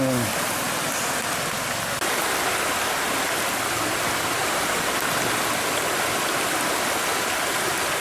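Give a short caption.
Fast-flowing river water rushing steadily.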